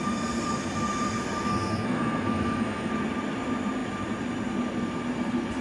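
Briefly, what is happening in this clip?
Electric-hauled Intercity passenger train passing through at speed, its coaches rolling by with a steady, loud rumble of wheels on rails.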